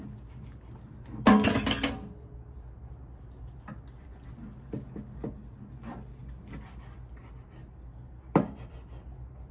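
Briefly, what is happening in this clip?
A carving knife slicing a roast prime rib on a plastic cutting board, with the knife and carving fork knocking and clicking against the board.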